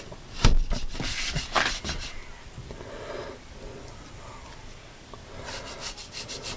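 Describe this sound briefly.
Kitchen knife cutting and scraping fat off a raw leg of lamb on a plastic cutting board.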